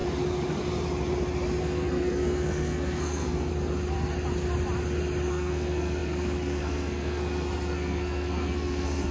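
Aircraft engine running steadily on the airport apron: a constant loud hum over a deep rumble.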